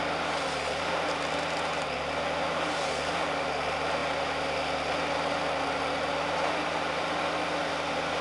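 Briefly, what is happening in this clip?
Forestry tree harvester's diesel engine running steadily.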